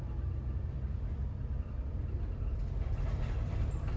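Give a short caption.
Volvo B7TL double-decker bus on the move, heard from the upper deck.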